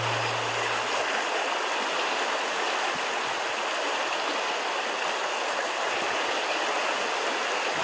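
River water flowing steadily, an even rushing of the current.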